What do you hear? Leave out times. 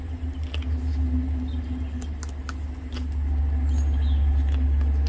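Silicone mold being peeled off a cured resin coaster, with scattered small clicks and crackles as it comes away.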